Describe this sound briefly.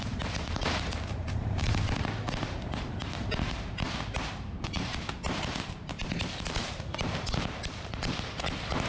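A saravedi, a long string of small firecrackers, goes off in a fast, unbroken run of sharp cracks and pops.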